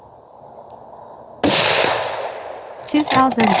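A single shot from a bolt-action precision rifle about one and a half seconds in, its report ringing out and fading over about a second.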